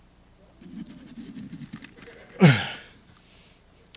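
A faint low murmur, then one short voiced exhalation from a person, falling in pitch, about two and a half seconds in.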